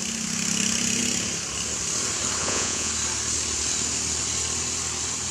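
A steady low hum under an even hiss, with one sharp click near the end.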